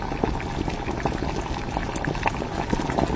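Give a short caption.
Hot pot broth at a rolling boil in a split pot of red chili-oil broth and clear broth, bubbling steadily with many small pops.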